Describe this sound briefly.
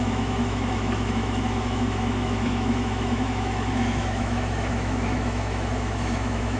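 Steady low room hum, like a running fan or appliance, with a few faint, sharp clicks.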